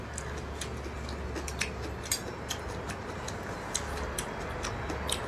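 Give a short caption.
Close-miked chewing of raw fish slices: scattered, irregular wet clicks and smacks from the mouth, over a steady low hum.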